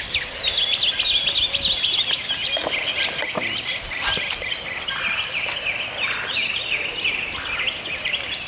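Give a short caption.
Birds calling in the background, in runs of rapid chattering notes that come and go.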